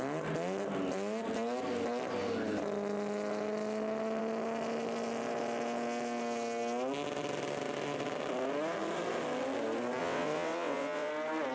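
Two drag racing cars on the start line revving in steps, then holding their engines at a steady high rev for a few seconds. About six and a half seconds in they launch, and the engine pitch climbs and drops back through gear shifts as they accelerate down the track.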